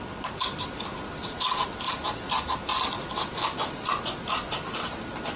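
Scissors snipping through duct-taped cardboard: a string of short, sharp snips, unevenly spaced, about fifteen in all.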